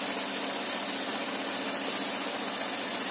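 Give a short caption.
Engine-driven sawmill circular saw running steadily over the hum of its stationary engine.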